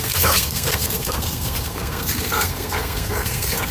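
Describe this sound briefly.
A dog panting close by, with scattered rustling steps through fallen leaves.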